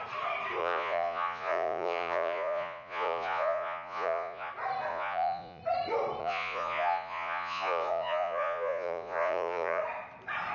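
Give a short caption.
Several shelter dogs barking in their kennels, the barks overlapping with hardly a break.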